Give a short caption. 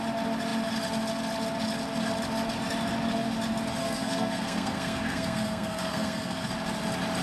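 Farm diesel engines at work: a Massey Ferguson 6485 tractor running steadily as it pulls a silage trailer past, its engine note shifting.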